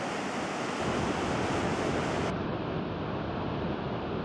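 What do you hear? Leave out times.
Whitewater of the Khone Phapheng falls on the Mekong River rushing steadily over rock ledges and through rapids.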